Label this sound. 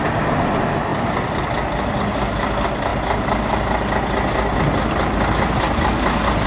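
truck engine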